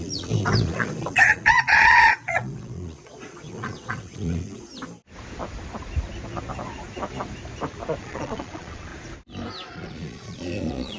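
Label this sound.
rooster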